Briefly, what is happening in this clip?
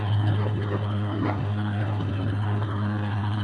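Heavy diesel engine running steadily at a low hum while an excavator loads a tipper truck.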